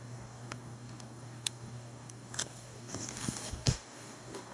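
Steady low electrical hum with scattered light clicks, a cluster of them past the middle, and one sharper click with a low thump about three and a half seconds in.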